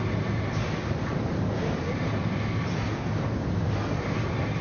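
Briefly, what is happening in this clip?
Paddle steamer under way.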